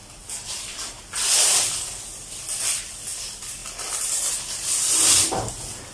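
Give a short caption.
Thin black plastic strips rustling and crinkling in a series of short bursts as they are handled and tied onto a line.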